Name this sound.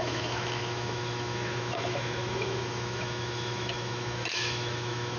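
clutch release bearing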